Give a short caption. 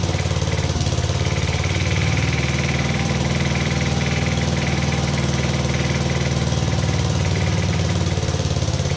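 Freshly rebuilt Briggs and Stratton model 23A single-cylinder, air-cooled engine running steadily on its first cold start. Its speed wavers a little a few times.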